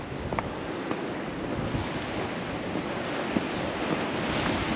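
Steady wind buffeting the microphone over the wash of sea surf: an even, rushing noise with no distinct events.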